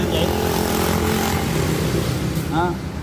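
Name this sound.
engine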